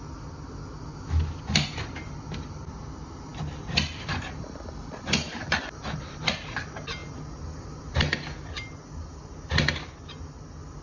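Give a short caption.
Kitchen knife slicing an eggplant into rounds on a glass cutting board: irregular sharp taps of the blade striking the glass, often in pairs.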